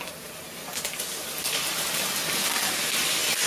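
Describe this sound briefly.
Clear protective plastic film being peeled off the glass panel of a PC case, crackling and crinkling in irregular bursts.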